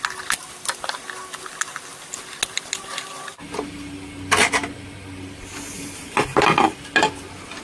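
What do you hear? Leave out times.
Screwdriver turning out the screws on the back of a plastic analog multimeter case, making many small rapid clicks and ticks.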